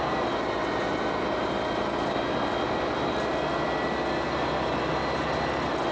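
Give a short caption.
The Detroit Diesel Series 50G four-cylinder natural-gas engine and Allison B400R transmission of a 1999 Orion V CNG bus running, a loud steady drone with a thin high whine.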